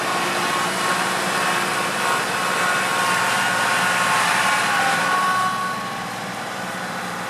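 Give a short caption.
Kubota compact tractor's diesel engine working steadily as it pulls a subsoiler through soft, wet ground, with a high whine over the engine note.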